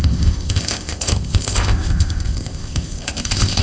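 Wind rumbling on the microphone, with irregular knocks and clicks of gear being handled on a plastic kayak.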